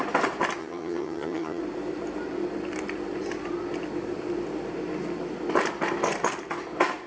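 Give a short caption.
Old black sewing machine stitching without thread in short runs.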